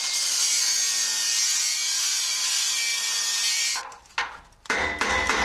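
Cutoff wheel cutting a slit into the rusted muffler inlet to break its rust bond with the exhaust pipe. It gives a steady high whine whose pitch sags slightly as the wheel bites. It stops about three and a half seconds in and starts cutting again a second later with a regular pulsing.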